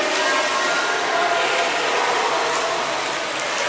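Steady splashing and churning of water from a swimmer's breaststroke strokes and kicks, heard as a continuous wash of noise in a swimming pool hall.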